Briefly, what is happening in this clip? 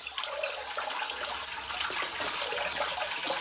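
Water from an outdoor tap splashing through a bunch of fresh chives rinsed by hand, spattering into a concrete basin.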